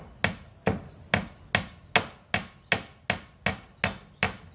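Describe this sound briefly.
Hammer nailing wooden planks onto a cabin wall.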